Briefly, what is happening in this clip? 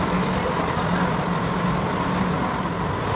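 Steady mechanical drone of a metal lathe and shop machinery with a faint steady whine, broken by a few sharp metallic clinks while the lathe's tool post is set.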